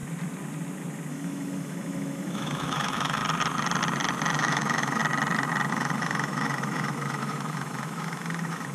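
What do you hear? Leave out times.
OO-gauge model train running along the track, heard from a camera riding on it: a steady low rumble.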